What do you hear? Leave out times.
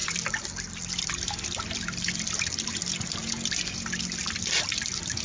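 Water spraying from a hand-held shower nozzle onto a dog's coat and splattering on wet pavement, a steady trickling splash with a couple of brief sharp taps.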